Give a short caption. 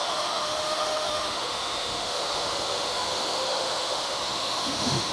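Parrot AR-Drone quadcopter hovering, its four electric rotors giving a steady whirring hiss with faint steady whine tones.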